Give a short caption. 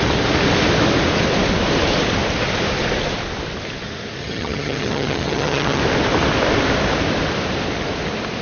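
Ocean surf.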